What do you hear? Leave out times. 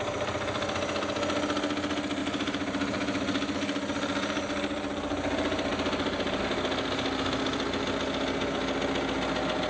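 IRCO 2.5K welding positioner's electric drive motor and gearing running under power as its table is turned and tilted, a steady mechanical whir and hum.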